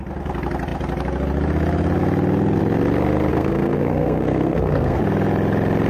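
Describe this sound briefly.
Honda VTX 1300R V-twin running through Hard Krome K2 exhaust pipes with Michael's Resonators baffles.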